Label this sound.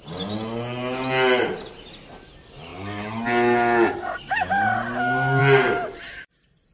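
cattle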